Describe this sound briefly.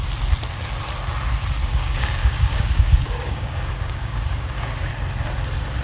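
Wind rumbling on the microphone over a faint, even hiss.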